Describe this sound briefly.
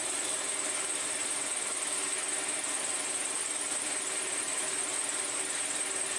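A 1960s Chevrolet pickup's engine idling steadily, with a steady high whine over it.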